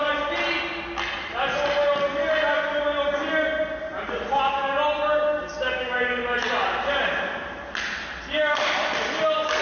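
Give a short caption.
A man talking through most of it, broken by several sharp knocks of a hockey stick striking a puck on the ice.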